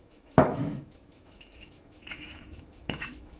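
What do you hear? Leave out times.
A metal measuring spoon, a ceramic bowl and glass spice jars being handled.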